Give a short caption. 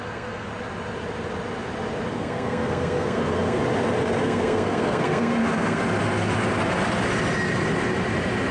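Yellow engineering train approaching and passing at close range.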